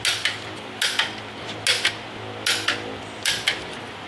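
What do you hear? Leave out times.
Ratcheting torque wrench working the upper intake manifold bolts down. Sharp metallic clicks come mostly in pairs.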